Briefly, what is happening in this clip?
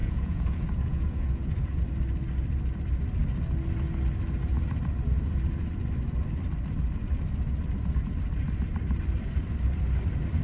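Storm wind and heavy seas on a tanker's deck: a steady, deep rumble that wavers with the gusts, with faint whistling tones coming and going.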